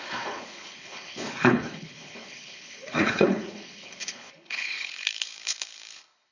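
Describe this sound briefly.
A truck wheel being shifted and pushed onto the hub studs, with two heavy thumps.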